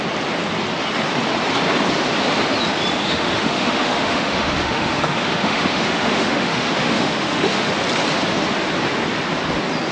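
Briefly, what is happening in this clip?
Steady wash of ocean surf, an even hiss with a few faint ticks.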